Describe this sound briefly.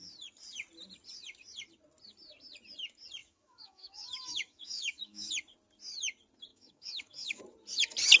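Young chickens and a duckling peeping: a constant stream of short, high, downward-falling chirps.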